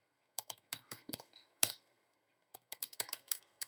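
Typing on a computer keyboard: a quick run of keystrokes ending in one louder stroke, a pause of nearly a second, then another run of keystrokes.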